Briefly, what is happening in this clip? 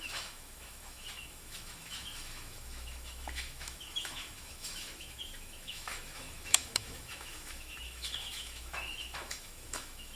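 Chicks peeping faintly and repeatedly while a broody hen gives low, drawn-out calls.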